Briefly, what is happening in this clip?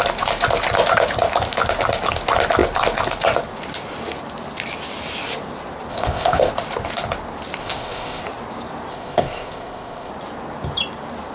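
Silicone spatula stirring thick chocolate madeleine batter in a glass bowl.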